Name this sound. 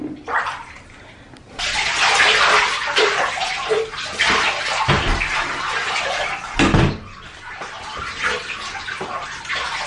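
bathtub water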